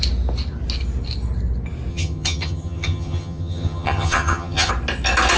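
Metal bike parts and hand tools being handled during exercise-bike assembly: scattered light clicks and clinks, with a quick run of sharper, louder metallic clinks about four and a half seconds in.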